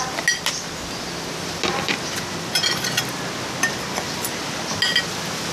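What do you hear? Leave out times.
Metal spoons and a ladle clinking against ceramic plates and a soup bowl: irregular sharp taps and scrapes, about a dozen, some with a short bright ring.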